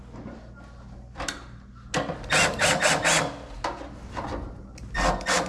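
Cordless drill/driver run in two bursts of about a second and a half each, driving the screw of the run capacitor's mounting strap into the sheet-metal blower housing.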